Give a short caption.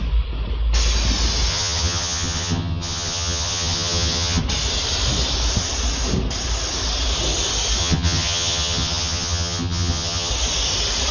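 HVLP gravity-feed paint spray gun running on compressed air: a steady loud hiss of air and atomised paint.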